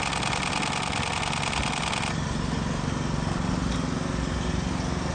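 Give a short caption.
Canon DSLR shutter firing in rapid continuous bursts.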